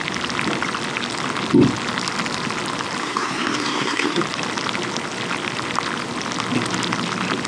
막걸리 만들기 과정_(시작 120시 후에) Rice wine fermentation (5th day)